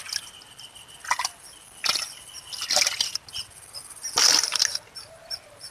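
Wet mud squelching and scraping as it is dug out of a waterlogged hole by hand and with a short stick: a handful of separate squelches, the loudest about four seconds in.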